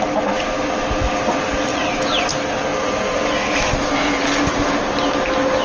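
A steady low hum with, from about one and a half seconds in, a few short, high, falling chirps of small birds.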